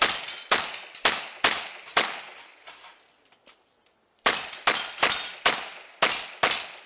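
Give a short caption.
Revolver fired very fast at steel plates: three rapid strings of shots, with a metallic ring from the steel on many hits.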